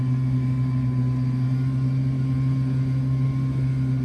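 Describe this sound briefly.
Buran snowmobile engine running at a steady cruise, heard from the rider's seat.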